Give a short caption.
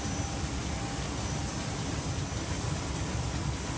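T-type baby diaper making machine running at production speed: a loud, steady mechanical din from its rollers, conveyors and cutting units, with steady high-pitched whines over it.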